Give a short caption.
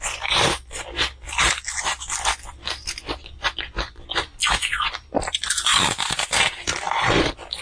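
Close-miked biting and chewing of hard ice: a continuous run of crisp crunches and cracks.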